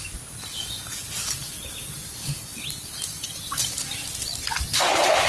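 Cast net landing on a pond: a brief rush of splashing near the end as its weighted rim hits the water all at once.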